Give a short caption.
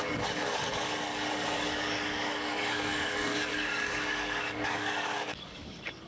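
Electric scroll saw running and cutting thin plywood: a steady motor hum under the rasp of the reciprocating blade.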